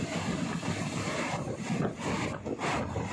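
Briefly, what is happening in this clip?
Diesel-hauled passenger train 257 of the State Railway of Thailand running steadily on the Nam Tok line, its wheels clicking over rail joints in a continuous rumble and rattle.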